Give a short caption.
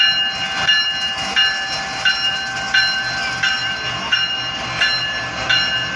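GEU-40 diesel-electric locomotive pulling away slowly, its engine running with a steady low hum.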